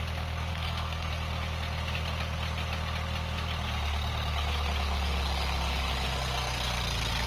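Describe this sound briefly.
Skid steer loader's engine running at a steady speed.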